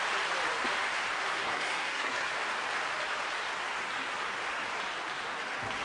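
Audience applauding in a steady patter of clapping that slowly dies down.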